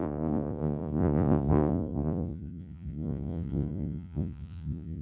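Hoofsteps of a pair of bullocks pulling a seed drill across dry tilled soil, an irregular run of steps, louder in the first two and a half seconds.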